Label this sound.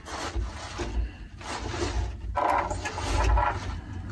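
hand tools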